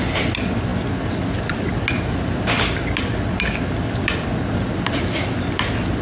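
Red spoon clinking and scraping against a ceramic donburi bowl of oyakodon as it is scooped into: about seven short, sharp taps at irregular spacing, the first the loudest, over a steady background hum.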